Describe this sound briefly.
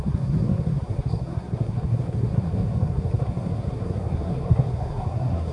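Motorcycle engine running at low, steady revs with an even low hum.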